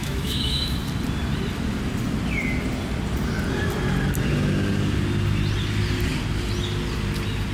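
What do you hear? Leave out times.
Outdoor ambience.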